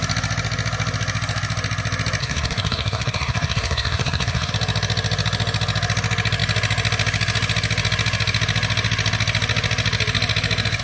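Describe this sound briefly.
Farm tractor engine running steadily under load as the tractor puddles a flooded rice paddy.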